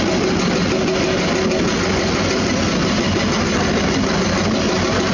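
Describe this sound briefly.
Heavy diesel engines running steadily: a rock-loaded dump truck driving off, with a Hitachi excavator's engine running alongside.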